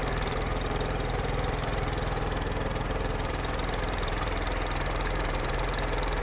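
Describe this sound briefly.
Small air-cooled boat engine running, first at a low, beating idle.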